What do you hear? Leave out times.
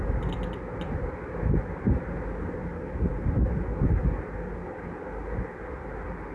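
Plastic weaving wire being handled and worked by hand close to the microphone: a low rubbing rumble with scattered sharp knocks.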